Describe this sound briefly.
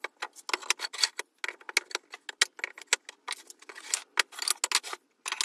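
Timber frame parts knocking and clattering as mortise and tenon joints are pushed together in a dry fit, a long run of separate sharp knocks with a couple of rapid rattling runs.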